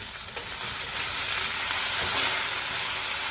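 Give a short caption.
Diced potatoes and red onion sizzling as they fry in a pot, a steady hiss.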